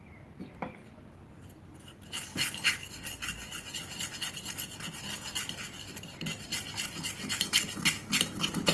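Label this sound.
spoon stirring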